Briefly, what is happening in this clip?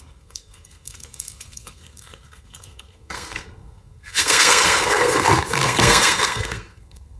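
Slime-filled rubber balloons handled and squeezed over a bowl of slime, giving four bursts of crackling, squishing noise with quiet stretches between.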